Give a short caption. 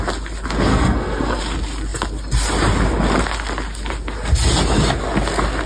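Pasted gym chalk blocks crunching and crumbling in the hands.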